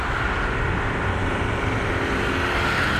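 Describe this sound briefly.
Boeing 767-200 jet engines at takeoff thrust as the airliner lifts off and climbs away.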